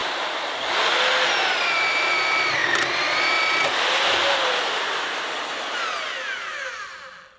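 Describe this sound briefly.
Corded hammer drill boring a spade bit down through nail-studded lumber. The motor's pitch dips and recovers again and again as the bit bites and frees.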